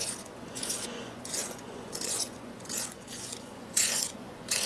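An emery board rasping across a white-faced capuchin monkey's fingernails: about ten short, scratchy filing strokes, a couple a second.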